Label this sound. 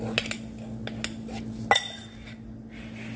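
spoon and bowl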